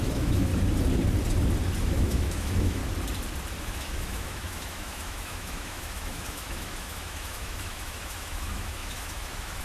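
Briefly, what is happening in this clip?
Steady rain falling.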